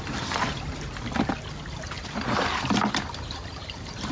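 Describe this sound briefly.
Shallow ditch water splashing and trickling as a plastic bucket is dipped and water is scooped and poured.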